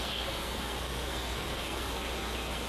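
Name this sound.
bird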